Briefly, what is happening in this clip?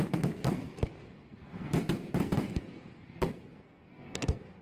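Aerial firework shells bursting: after a moment of quiet, a few single sharp bangs.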